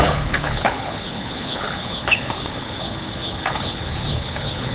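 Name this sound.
skateboard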